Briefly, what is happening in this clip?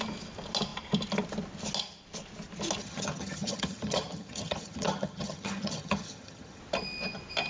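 Irregular small clicks, knocks and scrapes of a wall light switch being pushed into a plastic electrical box and its mounting screws being turned with a hand screwdriver, over a low steady hum.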